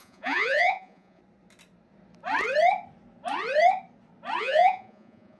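Fire alarm speaker-strobe (System Sensor SpectrAlert Advance) sounding a voice-evacuation whoop tone. Each whoop is a rising sweep of about half a second. Two whoops come a second apart, then a pause of about a second and a half, then three more, in the gap between repeats of the recorded evacuation message.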